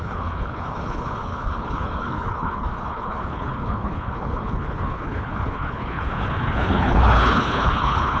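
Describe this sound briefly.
Road traffic: cars passing close by in the next lane.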